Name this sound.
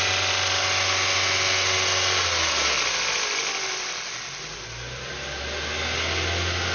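car engine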